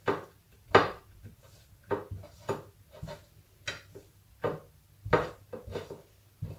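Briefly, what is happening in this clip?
Hand squeezing and kneading salted sheep's caul fat on a ceramic plate: irregular soft taps and knocks of fingers and fat against the plate.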